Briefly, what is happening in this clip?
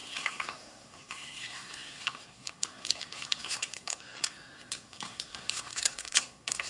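Clear acrylic plastic pen case being handled and opened by hand: irregular clicks, taps and light scraping of hard plastic.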